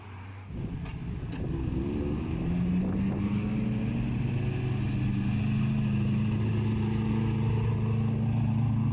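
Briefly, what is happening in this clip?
Classic cars' engines pulling away one after another.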